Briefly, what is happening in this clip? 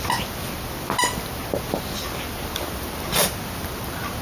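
Siberian husky puppy chewing a squeaky plush toy.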